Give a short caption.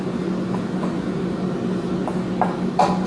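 A utensil stirring dry flour mix in a glass mixing bowl, with soft scraping and a handful of sharp clinks against the glass.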